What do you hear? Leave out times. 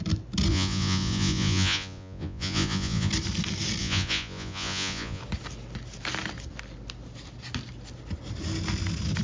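Snap-off utility knife blade shaving and scraping a solid block of baking soda, chalk and calcium carbonate.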